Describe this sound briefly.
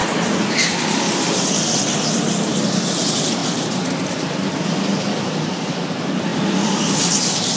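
Go-kart engines running laps of an indoor track: a steady drone.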